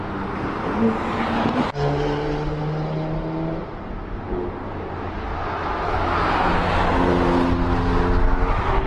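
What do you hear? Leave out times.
Several track cars accelerating past one after another, engines revving up through the gears with repeated upshifts. Each car swells and fades as it goes by, with tyre and wind rush under the engine note.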